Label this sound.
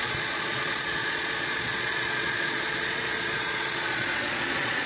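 shop vac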